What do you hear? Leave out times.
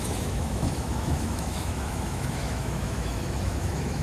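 Street traffic at night: cars driving past on the road, a steady low road rumble with no break.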